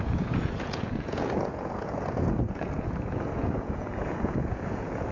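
Wind buffeting the microphone over a low, uneven rumble of street noise at a tram stop, while an AnsaldoBreda Sirio tram moves slowly up to the platform.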